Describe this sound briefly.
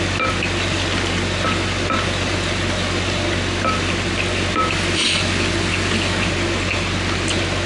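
Wooden spoon clinking and scraping against a ceramic bowl while eating a rice bowl, with a few short slurps from the spoon. A low steady hum runs underneath.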